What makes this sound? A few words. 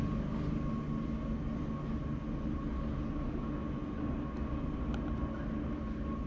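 machinery hum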